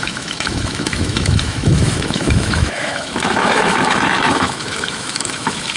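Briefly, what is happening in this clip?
Quail pieces sizzling in oil in a frying pan on a portable gas stove, a steady sizzle with scattered light clicks.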